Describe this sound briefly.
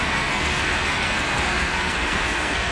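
City street traffic noise: a steady hiss of passing vehicles with a low rumble underneath.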